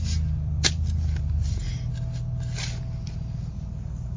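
Steel shovel blade cutting and scraping into dry, grassy dirt: a few short crunches as it is driven in and a scoop lifted, over a steady low hum.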